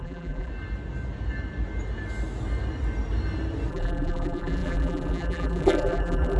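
EMD SD70ACe diesel locomotives leading a double-stack freight train as it approaches, their low rumble growing steadily louder. There is a brief sharp blip about five and a half seconds in.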